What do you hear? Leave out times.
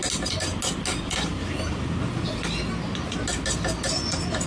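Metal ladle stirring chicken curry in a pressure cooker, clinking and scraping against the pot's sides.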